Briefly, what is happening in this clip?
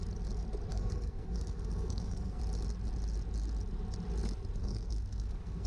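Wind rushing over a GoPro's microphone on a racing bicycle at speed: a steady heavy rumble, with frequent small clicks and rattles on top.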